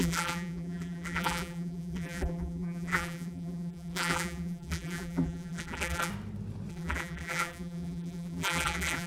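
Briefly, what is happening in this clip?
Gloved hands rubbing butter into self-raising flour in a plastic bowl.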